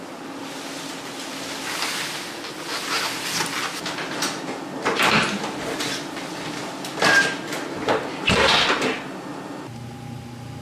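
A house's front door being unlatched, opened and shut: a few sharp knocks and rattles, the loudest about eight and a half seconds in as the door closes.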